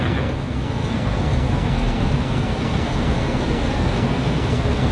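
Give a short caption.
Steady engine rumble and tyre noise heard from inside a bus cabin as it drives along a snow-covered road.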